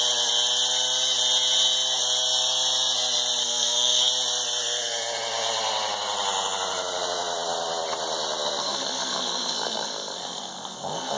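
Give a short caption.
Two-stroke chainsaw engine running fast.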